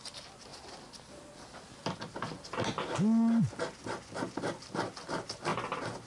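Light clicks and taps of small metal and plastic parts being handled: hose clamps and fittings being set in place on a motorcycle fuel pump assembly. About two and a half seconds in there is a short pitched tone lasting about half a second.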